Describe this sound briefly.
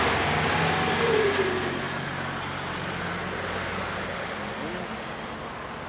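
Diesel lorries driving through a road junction among car traffic.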